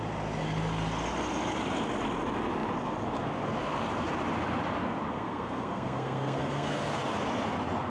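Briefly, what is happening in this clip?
Road traffic going by: tyre and engine noise of passing vehicles swelling up and fading away.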